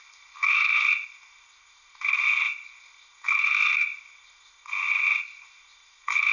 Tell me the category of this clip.
Sound effects > Animals